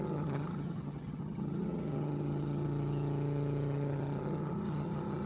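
A loud, continuous engine-like drone with a clear pitch that sags about half a second in, rises again and then holds steady.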